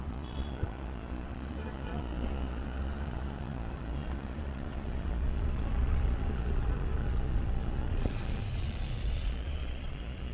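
Road traffic rumbling, swelling about four and a half seconds in as a vehicle passes, mixed with liver frying and sizzling on a large flat iron tawa. A stronger hiss lasting about a second and a half comes near the end.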